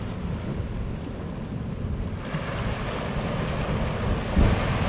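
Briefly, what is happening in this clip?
Ocean surf churning and washing against the jetty's rocks, with wind rumbling on the microphone.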